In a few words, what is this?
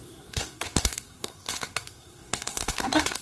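popcorn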